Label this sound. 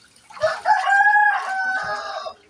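rooster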